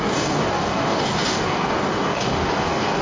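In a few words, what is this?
air tool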